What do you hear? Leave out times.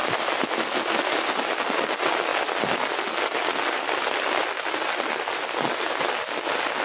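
Heavy rain falling steadily, a dense even hiss of drops.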